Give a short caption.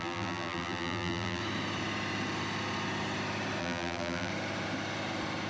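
Heavy diesel engine running steadily at an even speed.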